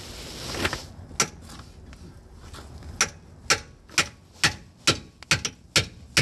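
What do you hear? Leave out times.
Hammer blows on metal while driving out a stuck drive shaft.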